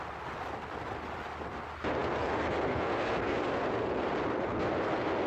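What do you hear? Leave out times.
Wind rushing and buffeting over the microphone of a moving two-wheeler, mixed with road noise.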